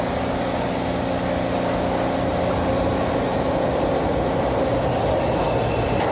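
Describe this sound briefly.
R142-family New York City subway train coming into the station on the near track and running past: a steady, loud rumble of wheels on rail with a held tone running through it.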